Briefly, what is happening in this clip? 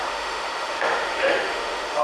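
A man's voice in a few short snatches over a steady background hiss.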